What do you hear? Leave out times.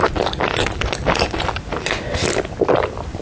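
Close-miked biting and chewing of soboro (streusel-topped) bread with a crispy crust: many sharp, irregular crunches, with a few louder ones scattered through.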